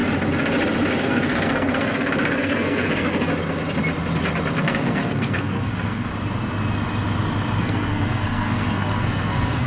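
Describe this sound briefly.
Caterpillar D10T bulldozer's V12 diesel engine running steadily under work.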